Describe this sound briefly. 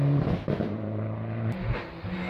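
Rally car engines at full throttle, climbing in pitch and stepping up through the gears, heard in several short clips cut together. Just after the first cut an engine revs sharply up and down.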